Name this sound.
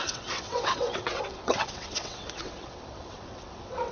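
clapping, dog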